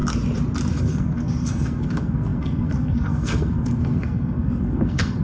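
Close-up eating of boiled crawfish: chewing and mouth noises with scattered small wet clicks and smacks, one sharper click near the end.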